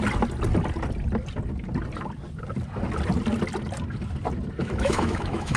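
Wind rumbling on the microphone and water lapping at a small boat, with scattered irregular knocks and rattles of handling on the boat deck, a busier patch about four and a half seconds in.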